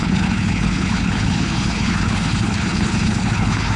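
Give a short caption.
Radial engine of an agricultural crop-duster running on the ground with its propeller turning.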